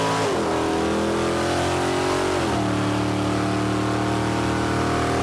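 Car engine at full throttle on a drag strip run, heard from inside the cabin, pulling hard with two upshifts (about half a second in and near three seconds in), then holding high revs.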